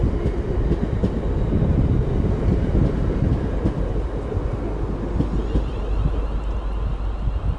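Class 360 Desiro electric multiple unit running past and away along the platform: a steady rumble of wheels on rail and the carriages rushing by, easing slightly as the rear cab goes past.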